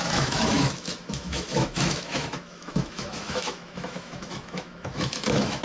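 Handling noises from unpacking: rustling and several sharp knocks as items and packaging are moved, the loudest knocks near the end.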